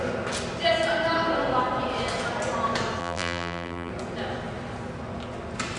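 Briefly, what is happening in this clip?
Indistinct voices of people talking.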